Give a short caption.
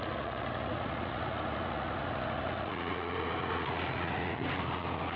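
Fiat 480 tractor's three-cylinder diesel engine running steadily under heavy load, hauling a fully loaded sugarcane trolley.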